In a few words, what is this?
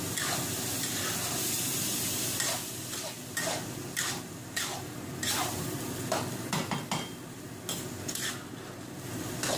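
wok stir-frying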